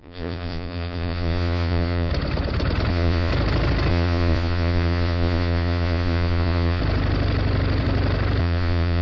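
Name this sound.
motorcycle engine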